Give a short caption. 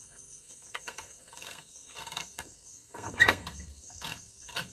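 Insects chirping steadily in a high, pulsing drone, with scattered knocks and clicks of handling.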